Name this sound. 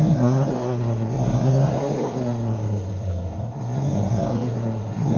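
scooter engine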